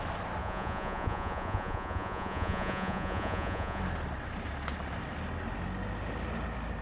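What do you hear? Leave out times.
A car engine running with a steady rushing noise.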